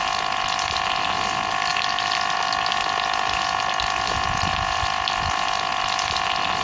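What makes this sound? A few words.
water pump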